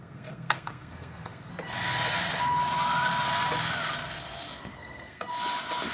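Small DC gear motors of a homemade Arduino-driven RC car whirring with a whine in two bursts, a longer one about two seconds in and a shorter one near the end, as the wheels are driven by radio control. A few light clicks come before the bursts.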